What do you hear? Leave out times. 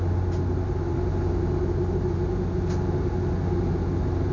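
Cabin drone of a Bombardier Dash 8 Q400's Pratt & Whitney Canada PW150A turboprop and six-bladed propeller in flight, heard inside the cabin beside the engine nacelle. It is a loud, steady low hum with a hiss of airflow over it, unchanging throughout.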